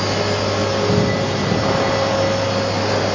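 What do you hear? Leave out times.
Small radio-controlled helicopter hovering low, a steady whir of its motor and rotor blades.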